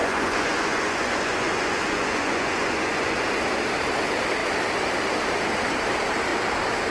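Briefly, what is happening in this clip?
Krka river waterfalls: water rushing steadily over the tiered travertine cascades.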